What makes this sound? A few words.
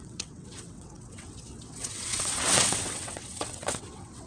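leaves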